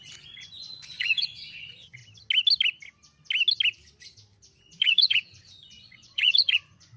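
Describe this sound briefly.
Prenjak, a small rufous-headed songbird, calling in a cage.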